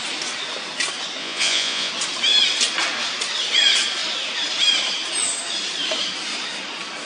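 A monkey giving a string of short, high-pitched squeaking calls, four or five of them over a few seconds, each rising and falling in pitch, with a few scattered clicks.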